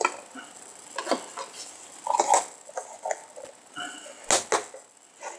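Someone puffing on a long-stemmed tobacco pipe: a run of short, wet pops and clicks at the lips on the stem, the sharpest about halfway through and a close pair about a second before the end.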